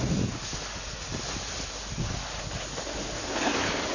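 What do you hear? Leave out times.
Wind rushing over the microphone.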